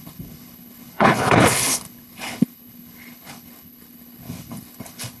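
Glass baking dish set down on a wooden cutting board: a loud double knock about a second in, followed by a few quieter knocks and rubs as it is shifted into place. A faint steady hum runs underneath.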